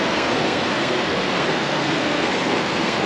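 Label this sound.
waterfall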